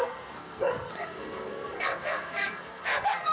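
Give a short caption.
Dogs barking and yipping in a rapid, irregular series of short, high calls, in clusters that come and go.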